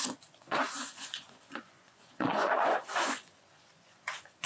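Ribbon and paper packaging rustling and sliding as a ribbon-tied gift box is unwrapped by hand, in several short bursts with a longer one about halfway through.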